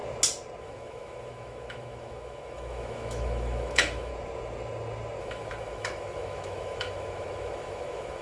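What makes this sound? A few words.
cordless drill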